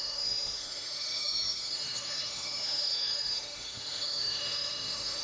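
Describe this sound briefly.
CNC multi-spindle slot-mortising and drilling machine running, its spindles giving a steady high whine of several tones as they cut into wooden parts.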